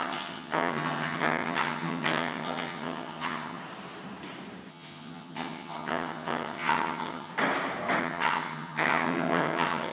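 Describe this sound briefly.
Table tennis rallies: the ball clicks off bats and table in quick runs of hits, broken by short pauses between points.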